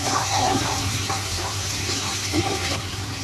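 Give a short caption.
Sliced onions sizzling in hot oil in a non-stick kadhai while a spatula stirs them, scraping and tapping against the pan now and then.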